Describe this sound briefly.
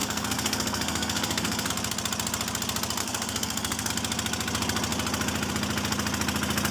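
Engine of a small wooden fishing boat under way, running at a steady speed with an even, unchanging note.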